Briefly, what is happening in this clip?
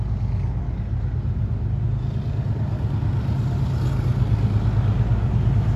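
Diesel locomotive of an express passenger train approaching.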